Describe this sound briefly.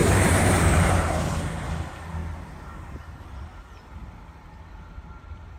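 Two coupled Class 222 Meridian diesel multiple units passing at speed through the level crossing.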